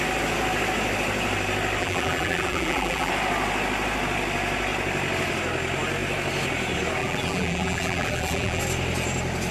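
Off-road 4×4 jeep engine running steadily over a constant rushing noise, its pitch shifting slightly about halfway through.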